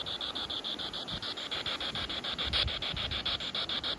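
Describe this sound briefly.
Spirit box radio sweeping up through the FM band in 150-millisecond steps, giving an even, rapid chopping hiss of static. No voice comes through.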